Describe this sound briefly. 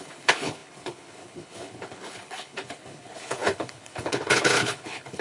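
Scattered knocks, clicks and rustles of someone moving through a small cabin while handling a camera.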